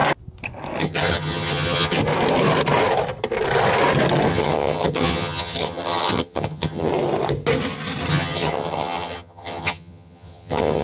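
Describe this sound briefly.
Fingerboard tricks.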